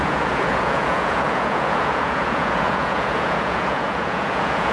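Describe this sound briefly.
Steady roar of road traffic.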